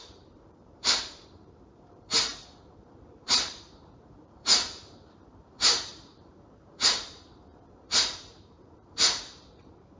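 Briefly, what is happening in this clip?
Kapalabhati breathing.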